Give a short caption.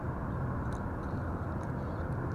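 Steady low outdoor rumble with a faint hum, like distant traffic, running unchanged throughout. A few faint, light clicks of a hard plastic topwater lure and its metal treble hooks being handled are heard over it.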